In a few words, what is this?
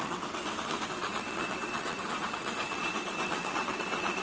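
steam train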